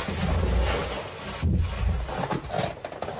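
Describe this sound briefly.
Rubber boots stepping over sawdust and logs, with irregular knocks and thuds of a wooden plank being handled and set across the log joists.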